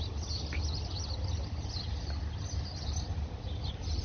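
Many small birds chirping and twittering in quick short notes, over a steady low rumble.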